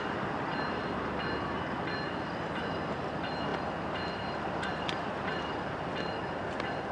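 Diesel-electric freight locomotives (a GE ES44DC and an EMD SD70M-2) running at low speed as they pull a double-stack container train, a steady rumble with faint high-pitched tones coming and going and a few light clicks.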